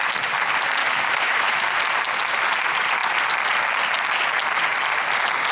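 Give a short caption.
Members of parliament applauding.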